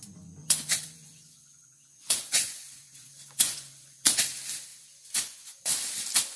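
Machete (cutlass) slashing through weeds and brush: about ten sharp swishing cuts at an uneven pace, several coming in quick pairs.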